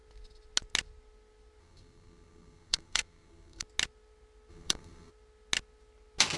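Sharp clicks of a computer mouse and keyboard, several coming in quick pairs, over a steady electrical hum.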